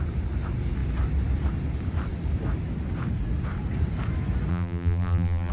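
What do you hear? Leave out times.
Steady low outdoor rumble of wind on the microphone and distant traffic.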